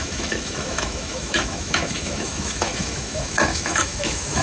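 Green plantain pieces frying in a pan of oil, a steady sizzle with several sharp clicks over it, the loudest about three and a half seconds in.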